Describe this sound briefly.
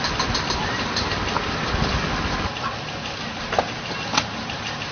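Bangles and small boxes being handled and put away: scattered light clicks and clinks.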